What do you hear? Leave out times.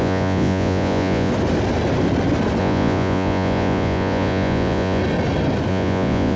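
Freight train cars rolling past: a steady, loud rumble and clatter of steel wheels on the rails.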